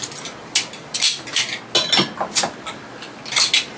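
Irregular sharp metallic clicks and clinks of a beer bottle being handled and opened, about a dozen in all, the loudest about a second in and at the very end.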